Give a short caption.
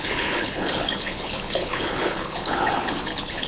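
Water being poured into a bowl of chopped okroshka ingredients and sour cream: a faint trickle with small splashes and drips.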